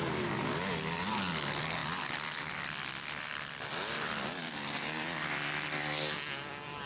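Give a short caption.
Several motocross dirt-bike engines running on the track, revving up and down through the gears. Pitches rise and fall and overlap as bikes pass.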